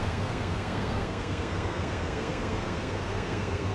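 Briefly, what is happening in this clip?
Steady rush of water and the echoing din of a large indoor waterpark hall, with a heavy low rumble underneath.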